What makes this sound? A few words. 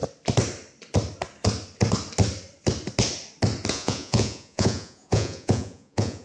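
hand drumming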